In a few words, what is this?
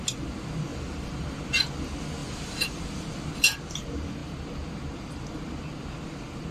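tableware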